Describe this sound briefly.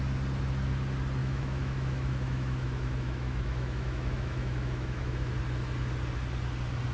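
Single-engine light aircraft's piston engine and propeller heard from inside the cockpit: a steady drone at an unchanging pitch with rushing air, through the landing and rollout.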